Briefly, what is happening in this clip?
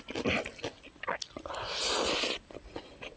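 Close-miked chewing and lip-smacking of a person eating smoked pork and rice by hand: a steady run of short wet clicks, with a few louder mouthfuls.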